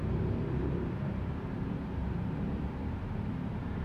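A steady low rumble of motor-vehicle noise.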